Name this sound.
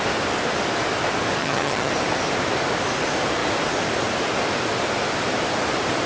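stream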